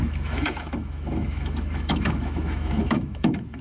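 Sharp metal knocks and clanks as a Tohatsu outboard motor is set onto and fitted to the transom of an aluminium boat, two of them close together near the end, over a steady low hum.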